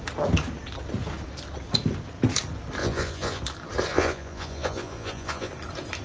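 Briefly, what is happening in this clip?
A person eating from a bowl with chopsticks: irregular wet chewing and slurping of mouthfuls, with scattered sharp clicks.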